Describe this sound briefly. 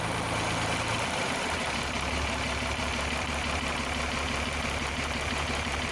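Mercedes-Benz 917 truck's diesel engine idling steadily with its valve cover off and the rocker gear exposed, while the valve clearances are being set.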